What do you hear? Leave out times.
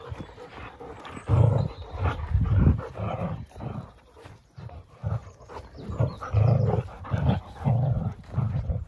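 A German Shepherd and a black puppy play-fighting.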